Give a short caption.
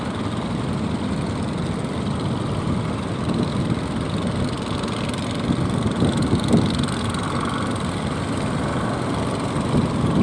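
Engine of a motorised jukung outrigger fishing boat running steadily while towing, a low continuous sound.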